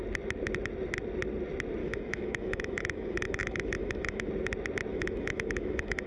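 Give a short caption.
Road bicycle racing at speed, heard from a camera on the bike.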